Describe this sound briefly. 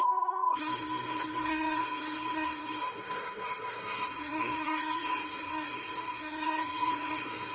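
Single-serve blender motor running with a steady hum, struggling with an overpacked cup of fruit, broccoli and protein powder in a little water.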